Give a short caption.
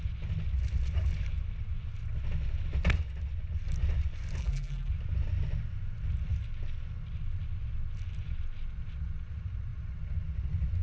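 2006 Ford F250's 6.0 Powerstroke V8 turbo-diesel running while the truck plows snow, a steady low rumble heard from inside the cab.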